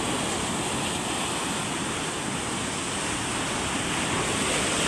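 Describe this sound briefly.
Big sea waves breaking and washing up the beach.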